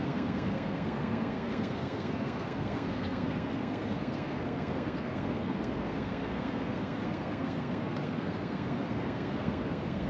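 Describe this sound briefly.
Steady hiss of rain and traffic on wet city streets.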